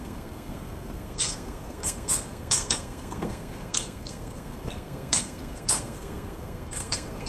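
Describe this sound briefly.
Close-miked chewing of breaded fried chicken wings.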